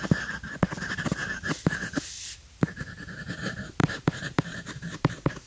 Sound effects > Objects / House appliances
Writing on paper with pencil 02
signature, write, paper, draw, writing, pencil, sign, pen, drawing, sheet, scribble